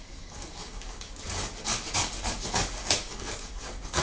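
Small knife sawing through packing tape and cardboard on a shipping box: a run of short scraping strokes, thickest in the middle.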